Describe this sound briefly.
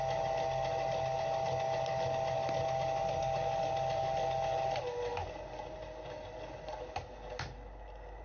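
A 3D-printed plastic double Scotch yoke mechanism driven by a small electric motor, running at a steady speed with an even whirring hum.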